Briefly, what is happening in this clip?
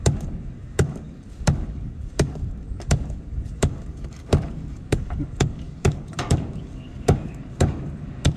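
Heavy knife chopping through a large catla on a wooden chopping block.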